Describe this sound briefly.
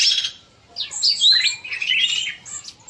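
Cucak mini bird singing at length in rapid high chirps and trills, near-continuous with only short pauses, with other small aviary birds chirping alongside.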